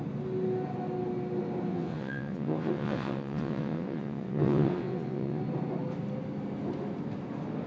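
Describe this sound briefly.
Vancouver SkyTrain (Canada Line) car running along an elevated guideway, heard from inside the car: a steady rumble of wheels and running gear, with a few sharp knocks over the track and brief faint whining tones.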